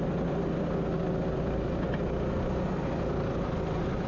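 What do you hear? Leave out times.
16 BHP rental go-kart engine running under way at speed.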